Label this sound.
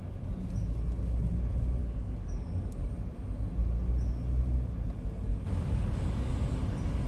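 car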